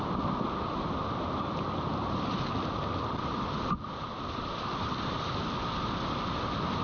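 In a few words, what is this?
river rapids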